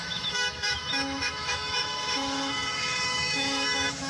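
Several school bus horns honking at once at different pitches, in long blasts that start and stop and overlap one another.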